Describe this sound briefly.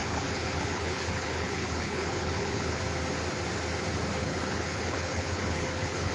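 Heavy diesel machinery running steadily at a constant speed, a continuous mechanical drone with a faint steady whine through it.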